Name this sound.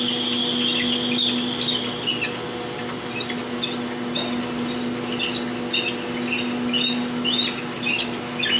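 air regulator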